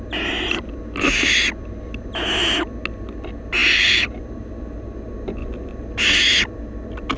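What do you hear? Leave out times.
Barn owls in a nest box giving a dozen or so short, raspy hissing calls at irregular intervals. Many sharp clicks and scratches from the owls moving right against the microphone come between them.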